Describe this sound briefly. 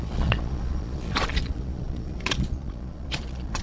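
A dozen or so sharp, irregular clicks and clacks of hard objects over a steady low rumble.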